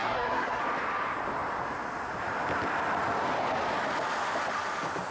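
Steady rushing noise of highway traffic driving past close by, tyres on the road, mixed with wind on the microphone.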